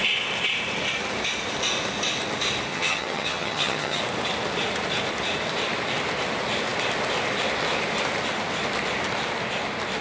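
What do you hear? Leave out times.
Lionel O-gauge Atlantic toy steam locomotive's Mighty Sound of Steam chuffing rhythmically as it passes.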